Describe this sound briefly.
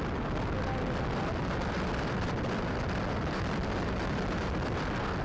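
A car's engine under hard acceleration, recorded onboard through a small keychain camera's microphone. For most of the time it is buried under loud, steady wind and road noise.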